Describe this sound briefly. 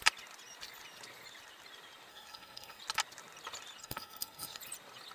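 Hand-stitching leather: thread drawn through the stitching holes with light rustling and scratching, and scattered sharp clicks and taps as the piece and tools are handled.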